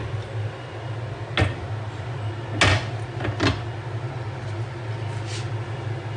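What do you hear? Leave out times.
Aluminium pressure cooker being opened: a series of metal clicks and clanks from the lid and vent.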